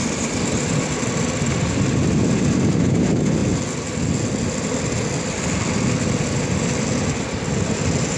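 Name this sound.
rolling wheels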